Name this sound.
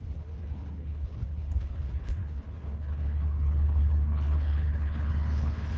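motor vehicle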